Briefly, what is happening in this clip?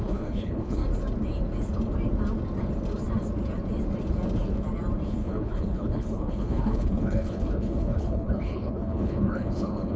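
Steady road and engine rumble heard inside a moving car's cabin.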